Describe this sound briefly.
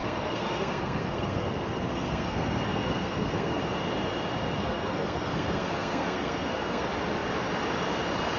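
Airbus A320-family airliner's jet engines running at taxi power: a steady rumble with a constant high-pitched whine over it.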